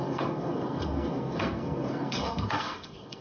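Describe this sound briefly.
Kitchen knife chopping through tough lemongrass stalks onto a cutting board.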